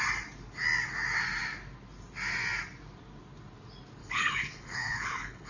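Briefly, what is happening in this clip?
House crows cawing in quick runs of harsh calls.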